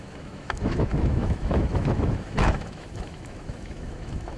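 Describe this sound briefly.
Steady wind and rain noise in a tornadic thunderstorm, with wind on the microphone.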